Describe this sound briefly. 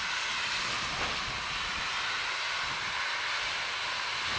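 Jet airliners' turbofan engines running at taxi power.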